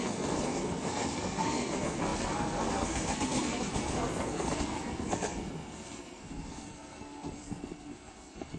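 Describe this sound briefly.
LHB passenger coaches of an express train passing close by at speed without stopping, wheels clattering over the rail joints in a loud, dense rush.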